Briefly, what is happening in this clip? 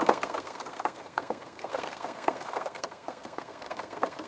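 Rain striking a window pane.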